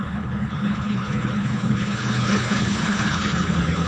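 Steady low mechanical hum of room background noise, a few low tones held level throughout.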